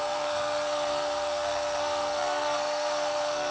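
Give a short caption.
Stadium crowd roaring after a goal.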